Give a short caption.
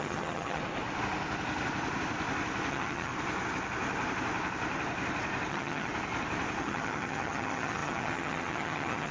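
Diesel-engine-driven rice mill running steadily under load, the engine and the milling machine's huller working together as paddy is fed through.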